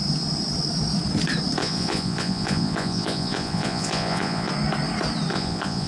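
One person clapping hands in a steady rhythm, about three or four claps a second, starting about a second in and stopping near the end. Under it runs a steady high-pitched insect call.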